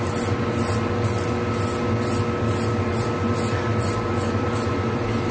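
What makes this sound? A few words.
razor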